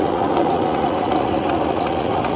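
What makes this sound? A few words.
RC car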